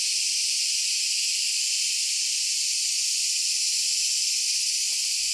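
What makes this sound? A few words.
insects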